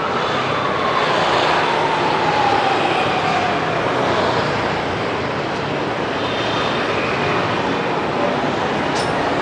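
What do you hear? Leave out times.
Traffic on a busy city street, motor scooters and cars passing steadily.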